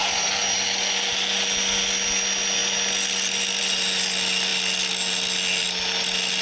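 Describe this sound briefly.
Handheld angle grinder running steadily, grinding a plated steel chain hook clamped in a vise to prepare it for welding.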